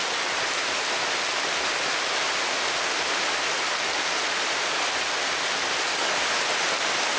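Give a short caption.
Heavy monsoon rain pouring down on mud, puddles and leaves.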